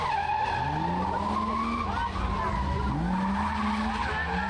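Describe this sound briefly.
A car drifting: its engine revving up in several rising sweeps as the throttle is worked, with the tyres squealing in a long wavering screech as the car slides.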